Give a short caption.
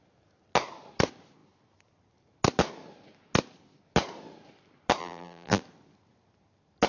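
Olde Glory consumer firework cake firing its shots in sequence.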